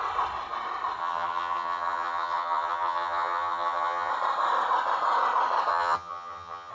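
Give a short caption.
Garden-railway model of Harz narrow-gauge steam locomotive 99 222 running with a train of ballast hopper wagons: a rhythmic chuffing and the rattle of wheels on the track.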